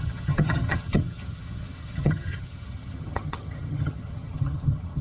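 Hands pushing an e-bike's controller and its wiring into the frame's down tube: irregular knocks, clicks and cable rustling, busiest in the first half.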